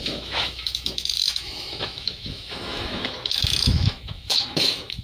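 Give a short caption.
Hand socket ratchet clicking in several short runs as bolts are tightened on an aluminium adapter plate against an engine block, with some metal clinks of the tool on the bolts.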